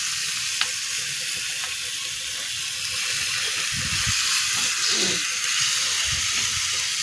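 Rice frying on a hot flat pan with a steady sizzle. A spatula stirs it, with a few sharp clicks against the metal and a couple of dull knocks.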